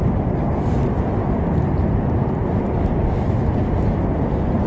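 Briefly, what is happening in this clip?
Steady low rumble with no clear pitch, typical of wind buffeting the microphone.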